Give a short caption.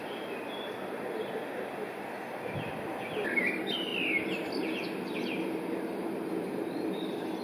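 Small birds chirping and singing over a steady outdoor background hiss.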